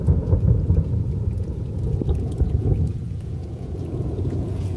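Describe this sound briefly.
Heavy rainstorm: a loud, steady low rumble with scattered sharp ticks of raindrops.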